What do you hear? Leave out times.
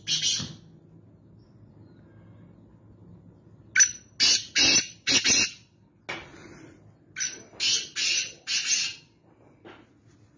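Black francolin (kala teetar) calling.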